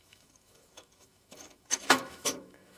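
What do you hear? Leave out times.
A few sharp clicks and light ticks of small metal hardware being handled: the clutch linkage's pin and cotter pin, pulled loose and fitted back together. There are about four distinct clicks, with faint ticking between them.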